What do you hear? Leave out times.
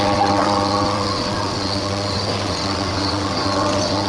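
Steady drone of a distant engine, with insects chirring high above it.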